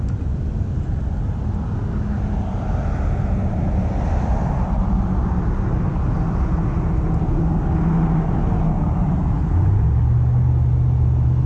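Vehicle noise: a steady rushing sound that swells through the middle, with a low, steady engine hum joining about nine seconds in and stopping just before the end.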